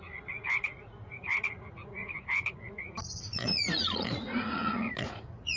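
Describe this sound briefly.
A run of different animal calls. First comes a series of sharp clicks with a repeated high note.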